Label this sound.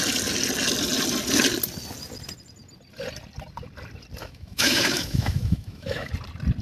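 pouring water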